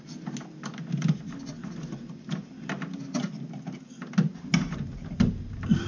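Irregular small clicks and rattles of plastic and wire as hands fit wiring into the underside of an under-cabinet LED light fixture, over a low handling rumble.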